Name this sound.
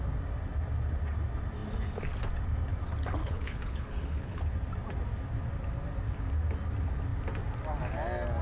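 rumble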